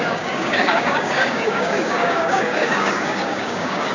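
A marching crowd of protesters chattering, many voices talking over one another at once.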